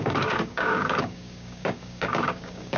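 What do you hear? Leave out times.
Footsteps.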